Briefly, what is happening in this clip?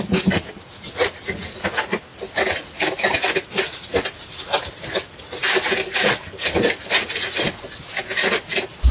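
Hands refitting a plastic diesel fuel filter housing into the engine bay: scattered clicks and knocks of plastic parts and hose connectors.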